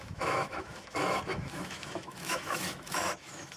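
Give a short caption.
Ash blank being turned on a foot-powered pole lathe.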